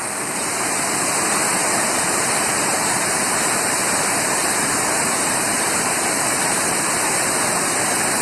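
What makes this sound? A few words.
waterfall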